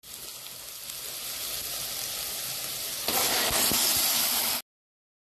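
Chopped onions and green peppers sizzling in hot oil in a pot. About three seconds in, the sizzle jumps louder as tomato sauce hits the hot pan. It cuts off suddenly near the end.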